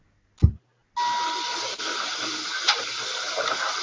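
A short click, then about a second in a played-back video's soundtrack begins: a steady hiss of recorded room noise, opening with a brief beep-like tone and with a faint tick near the end.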